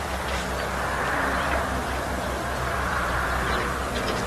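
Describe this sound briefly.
Outdoor ambience: faint short bird chirps over a steady low hum.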